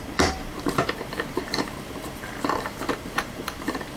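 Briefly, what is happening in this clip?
Hands handling the opened metal casing of a hard drive and small tools on a cutting mat: scattered light clicks and taps of metal.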